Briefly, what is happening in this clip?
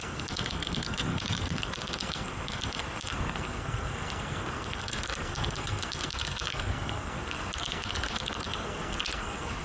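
Typing on a computer keyboard: bursts of rapid keystrokes with short pauses between them, as terminal commands are entered. A faint steady high-pitched whine runs underneath.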